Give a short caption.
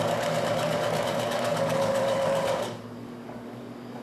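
Singer electric sewing machine stitching at a fast, even rate through layered cotton dish-towel fabric.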